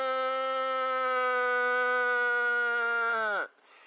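A person's voice holding one long, steady vocal note for nearly four seconds. Near the end the note slides down in pitch and breaks off.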